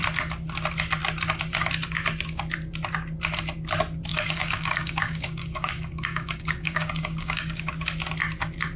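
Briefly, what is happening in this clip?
Fast typing on a backlit mechanical keyboard.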